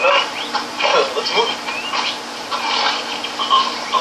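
Film soundtrack playing through a television speaker and picked up in the room: short voice sounds and chirps over a steady low hum.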